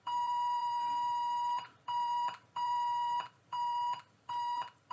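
A steady 1 kHz test tone, the signal generator's AM modulation, comes through the valve radio while it is fed an IF-alignment signal near 455 kHz. The tone cuts out briefly and returns about six times as the generator frequency is stepped, and it is heard only while the signal passes the radio's IF stage.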